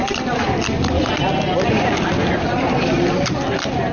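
Cardboard pull-tab tickets being torn open by hand: a string of short, sharp snaps and rips, irregularly spaced, as the perforated paper tabs are peeled back.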